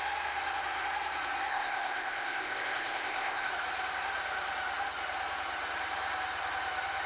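2017 Victory Cross Country Tour's V-twin engine idling steadily.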